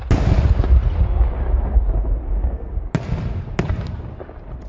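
Aerial firework shells bursting overhead: a sharp bang at the start and a louder one just after, followed by a long low rumble that slowly fades, then two more sharp bangs about three and four seconds in.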